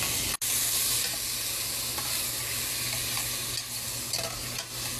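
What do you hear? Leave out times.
Shrimp sizzling as they fry in oil in a stainless steel pan.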